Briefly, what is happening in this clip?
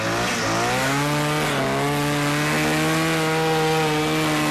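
BCH 400T petrol brush cutter running at working revs while its trimmer head cuts grass.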